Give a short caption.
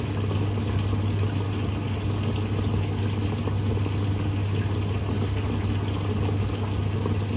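Bosch Series 6 i-dos front-loading washing machine in its wash phase, the drum tumbling a load of fleece through water with a steady low motor hum and continuous swishing of water.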